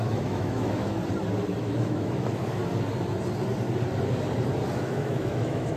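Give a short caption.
A pack of USRA limited modified dirt-track race cars running laps, their V8 engines sounding together in a steady drone that swells and eases slightly as the field goes around, heard from the grandstand.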